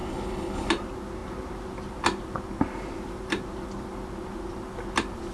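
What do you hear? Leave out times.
Rotary decade switch of a General Radio 1433-B decade resistor being turned one position at a time through its 10-ohm steps.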